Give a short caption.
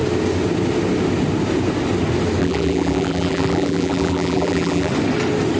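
Manitou-Terex TLB 844S backhoe loader's diesel engine running steadily under load as the backhoe arm lifts and swings its bucket, with a steady hum.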